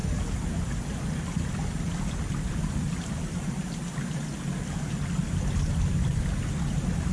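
Steady rush of shallow ditch water flowing over rocks, with a low rumble underneath.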